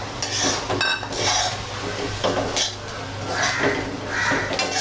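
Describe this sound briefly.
Steel ladle scraping and clinking against a metal kadhai (Indian wok) as dry semolina is stirred into hot oil to roast it.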